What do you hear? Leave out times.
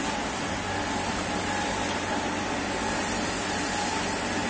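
CNC turning machine running a production cycle: a steady low hum of the spindle drive under a broad hiss.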